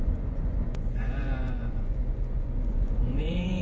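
Steady low road and engine rumble inside a moving car's cabin, with a single sharp click about a second in.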